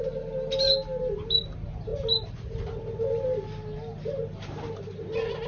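Several Barbary doves (burung puter) cooing in overlapping, continuous runs. Another bird gives three short high chirps in the first two and a half seconds, and there is higher twittering near the end.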